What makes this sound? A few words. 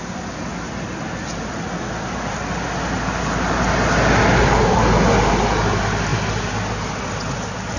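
vehicle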